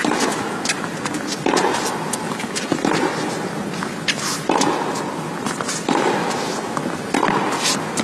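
Tennis rally: rackets striking the ball in turn, six sharp hits about every one and a half seconds, with fainter footfalls between shots.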